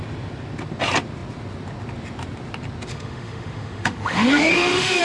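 A wet/dry shop vacuum switches on with a click near the end. Its motor whine climbs quickly and then begins to sag in pitch as it draws water from a flooded drain pan. Before that there is a steady low hum with a few handling knocks.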